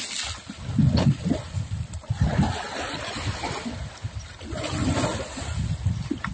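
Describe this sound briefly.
Asian elephant splashing and wallowing in a shallow muddy river: irregular sloshing and splashing of water, with a few sharper slaps.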